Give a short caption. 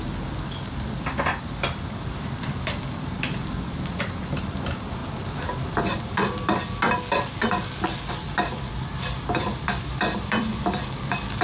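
Wooden spatula stirring chopped garlic in a nonstick wok over a light sizzle of frying.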